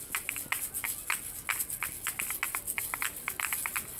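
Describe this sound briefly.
Two pairs of asalato, one of them a PANMAN custom set, played together.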